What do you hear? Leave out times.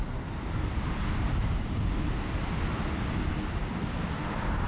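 Wind rushing over an action-camera microphone while riding a bicycle, with road traffic swelling and fading several times as vehicles pass.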